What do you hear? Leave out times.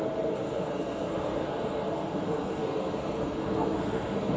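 Busan Metro Line 1 subway train running.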